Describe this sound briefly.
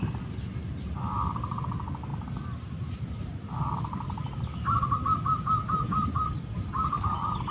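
Zebra doves (perkutut) cooing.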